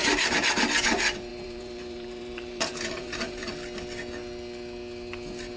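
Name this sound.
griddle scraper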